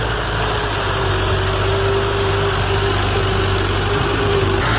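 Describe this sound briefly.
New Holland 640 tractor's diesel engine running steadily under load while pulling an 18-disc harrow.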